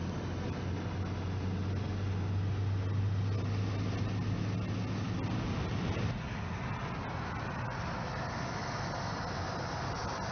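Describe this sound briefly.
Motorway traffic noise from a car running alongside a Scania R500 V8 truck.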